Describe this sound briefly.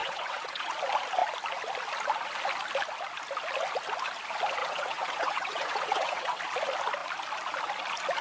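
Brook water babbling steadily, a dense patter of small splashes with no lull.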